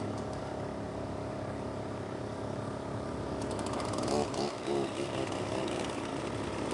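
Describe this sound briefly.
Narrowboat diesel engine running steadily at cruising speed.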